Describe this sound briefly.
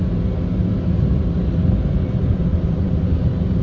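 Inside a car's cabin while driving in traffic on a wet road: a steady low rumble of engine and tyres, with a faint steady hum.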